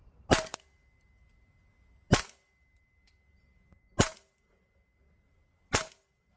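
Double Eagle Noveske N4 MWS gas blowback airsoft rifle firing single shots on green gas from a T8 CGS magazine: five sharp shots a little under two seconds apart.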